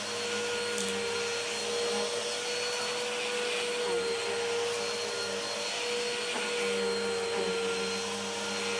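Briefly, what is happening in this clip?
Bissell Helix upright vacuum cleaner running continuously with a steady motor whine, its suction and brush noise swelling and dipping slightly as it is pushed back and forth over a rug and carpet.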